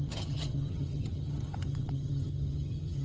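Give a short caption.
Thin metal plates of a folding fire stand clinking and clattering as they are slid out of a fabric pouch and laid on a mat.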